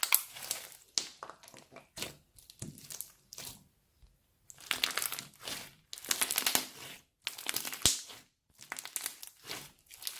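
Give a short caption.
Crunchy green slime packed with small beads being kneaded, squeezed and pressed by hand.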